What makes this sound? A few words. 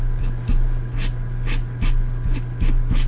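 stylus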